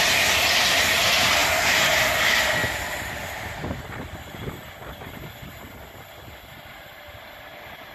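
GWR Class 800 Intercity Express Train passing close at speed: wheel-on-rail rush with a regular clatter about twice a second as the coaches go by. The noise dies away after about three seconds as the last coach passes, leaving a few faint clicks from the rails.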